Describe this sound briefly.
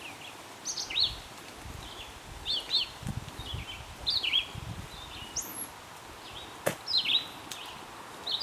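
Songbirds chirping in woodland.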